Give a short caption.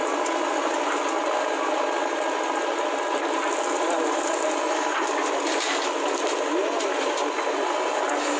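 Diesel engine of a JCB 3DX backhoe loader running steadily under load as its backhoe digs, with scattered sharp knocks.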